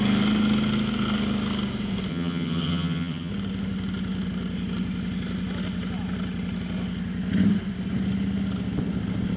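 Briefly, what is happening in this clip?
Off-road vehicle engine idling steadily, revved up in short swells several times.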